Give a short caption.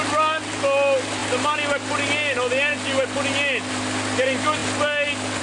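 A motorboat engine runs steadily alongside a rowing eight.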